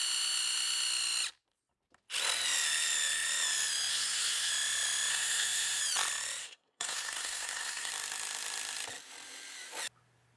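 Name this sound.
power drill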